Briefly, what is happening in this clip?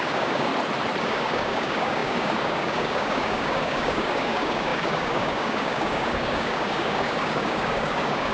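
Small river rapid: water rushing steadily over rocks.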